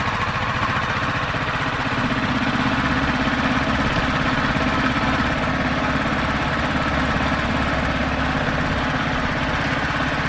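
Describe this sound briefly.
Royal Enfield Classic 350's single-cylinder engine running steadily under way, heard from the handlebars over wind and road noise.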